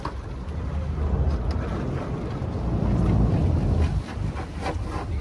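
Boat running on open water, with a low rumble and wind buffeting the microphone. It swells to its loudest about three seconds in and eases off at about four seconds.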